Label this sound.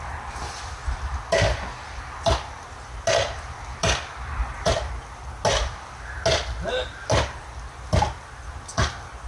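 knocks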